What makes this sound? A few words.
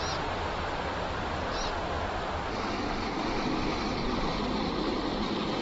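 boat engine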